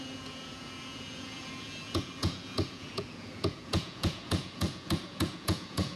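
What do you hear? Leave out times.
Claw hammer driving 2-inch nails into a pine drawer frame.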